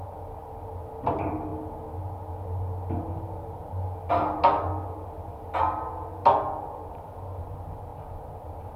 contact mics and geophone on Majori Sport Hall constructions. The Hall is known for: Recognition at the Award of Latvian architecture 2007
Nomination for Russian architecture prize Arhip 2009
Shortlisted at EU prize for Contemporary architecture - Mies Van Der Rohe Award 2009
Vidzeme, Latvija, July 2020